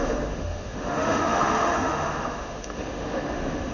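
A woman's slow, faint breathing during a held yoga stretch: two long breaths, the second starting about a second in and lasting longer.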